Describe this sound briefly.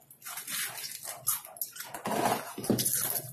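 Close-miked crunching and chewing of caramel popcorn in quick, irregular crackles, with popcorn rustling as a hand scoops from the bowl.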